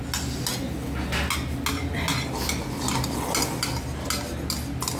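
Thin metal utensil clinking and scraping against a bowl, about two or three sharp clinks a second, as the last of a bowl of noodle soup is stirred and scooped out.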